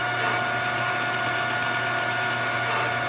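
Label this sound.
milling machine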